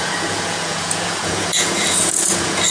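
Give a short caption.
Chicken patty frying in a little hot oil in a pan: faint sizzle with scattered sharp pops and crackles, over a low steady hum.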